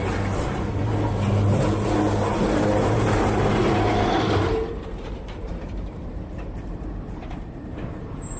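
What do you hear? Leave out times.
Vintage tram passing close by.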